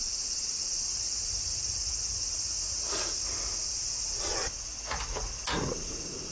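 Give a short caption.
Wagyu beef slices sizzling in melted beef fat in a hot iron pan. A quieter frying hiss with a few clicks.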